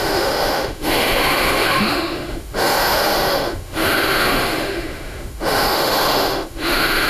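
A woman breathing deeply and audibly while holding a standing yoga pose: seven slow, hissy breaths in a steady in-and-out rhythm, each separated by a brief pause, longer breaths alternating with shorter ones.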